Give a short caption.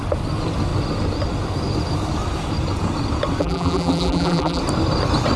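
RC scale crawler truck driving through snow, its motor whining steadily and its tyres spinning and churning the snow.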